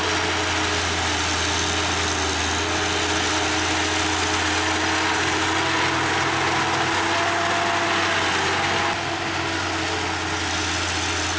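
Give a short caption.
Komatsu D31P bulldozer's diesel engine running steadily under load while pushing dirt, its pitch dipping and rising a little now and then.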